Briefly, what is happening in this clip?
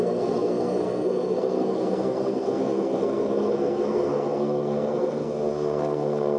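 The four turboprop engines of an Ilyushin Il-18, heard from inside the cabin as the airliner moves on the ground: a steady propeller drone.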